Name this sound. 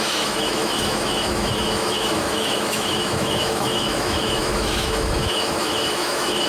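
insect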